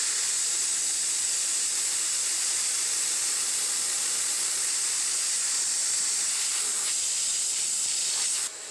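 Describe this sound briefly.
A nozzle on a 9x20 benchtop CNC lathe blows a steady hiss at the cut as the tool turns the part.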